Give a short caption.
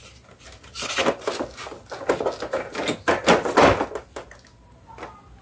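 Plastic clicks, knocks and rattles as the remote sensor assembly and its plastic bracket are handled and fitted back into a Daikin wall-mounted air conditioner's indoor unit.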